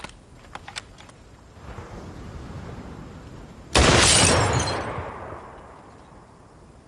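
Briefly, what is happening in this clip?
Gunfire: a few single shots with ringing tails.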